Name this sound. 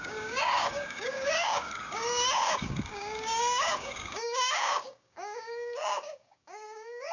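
baby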